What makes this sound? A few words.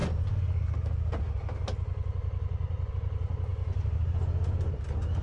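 UTV engine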